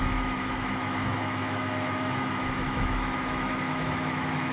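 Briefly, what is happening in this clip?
Heavy diesel dump truck engine running steadily at low revs as the loaded truck crawls along, with a whine over the drone.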